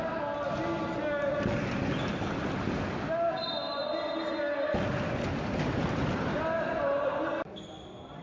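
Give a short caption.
Basketball game in a gymnasium: the ball bouncing on the court amid shouting from players and spectators.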